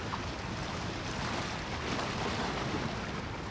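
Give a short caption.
Outdoor wind and water.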